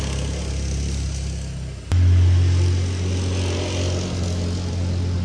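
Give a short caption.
Kymco UXV 500i side-by-side's engine running as it drives off and comes back.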